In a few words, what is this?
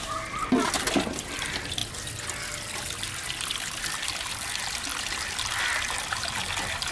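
running water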